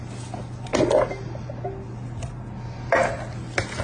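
A wooden spoon knocking against a plastic mixing bowl while stirring a thick, creamy filling: three sharp knocks, one about a second in and two near the end, with a faint steady low hum underneath.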